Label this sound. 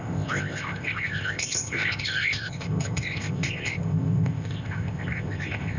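lovebird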